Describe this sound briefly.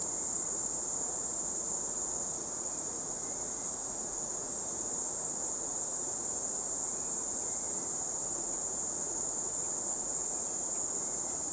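Steady, high-pitched, unbroken drone of insects in the riverside vegetation, over the even rush of a fast-flowing river.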